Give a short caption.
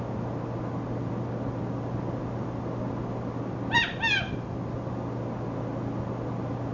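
Steady static hiss with a low hum from an old recording.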